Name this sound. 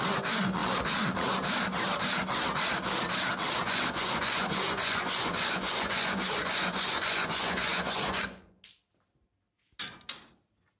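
hand saw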